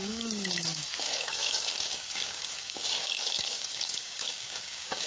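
Small snails (bangkang) in their shells sizzling in a hot wok with spices, stirred with a metal spatula; the shells and spatula click and scrape against the pan throughout. A short voice sound near the start.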